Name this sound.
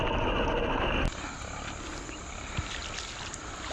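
fish splashing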